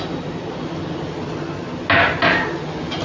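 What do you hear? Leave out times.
A metal slotted spoon clanks and scrapes against a stainless steel kadai as chopped onions, garlic and curry leaves are stirred in hot oil.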